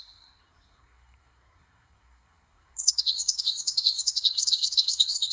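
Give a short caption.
European goldfinch singing.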